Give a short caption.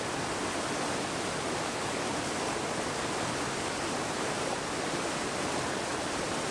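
Rushing stream water, a steady, even rush with no break.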